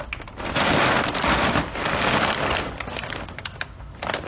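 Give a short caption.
Brown packing paper crinkling and crunching as a cat attacks it inside a cardboard box.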